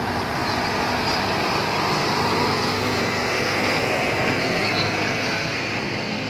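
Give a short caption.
Heavy diesel trucks passing on a road.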